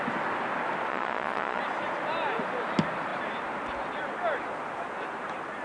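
Chatter of players' voices across an outdoor football field, with one sharp thump of a football being kicked about three seconds in.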